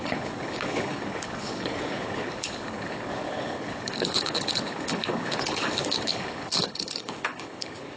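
Small scattered clicks and scratching as a snap-off utility knife cuts a slit into the flattened end of strimmer line and the stiff line is handled, with a cluster of crackly clicks in the middle and one sharper click just after.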